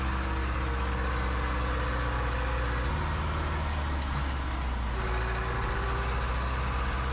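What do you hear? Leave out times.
Zetor 7245 tractor's four-cylinder diesel engine running steadily under load while hauling a wheat trailer, heard from inside the cab.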